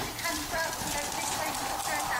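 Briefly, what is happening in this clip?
Pony's hoofbeats on the sand footing of an indoor arena, soft and irregular.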